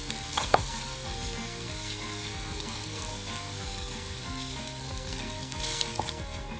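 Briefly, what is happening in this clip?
Ground pork, garlic chives and green onion sizzling in oil in a frying pan as they are stir-fried with doubanjiang. A silicone spatula scrapes through them and knocks sharply against the pan a few times.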